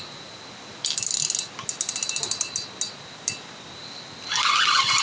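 Spinning fishing reel clicking in three short bursts of rapid ticks while a hooked eagle ray is on the line. The middle burst is a run of evenly spaced ticks, about ten a second.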